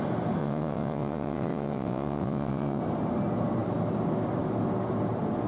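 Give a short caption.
EF81 electric locomotive standing at the platform, its onboard equipment running with a steady whir and hum that holds a few faint steady tones.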